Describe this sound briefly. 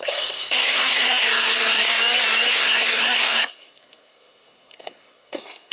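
Small bullet-style personal blender grinding apple chunks: after some handling noise.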